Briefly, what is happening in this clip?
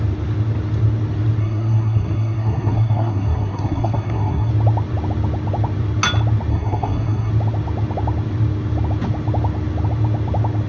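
A wooden spatula stirring sliced Korean rice cakes and cabbage in simmering broth in a wok: the liquid sloshes.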